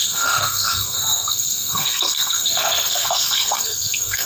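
Crickets chirring steadily in the background, with faint, scattered small sounds mixed in.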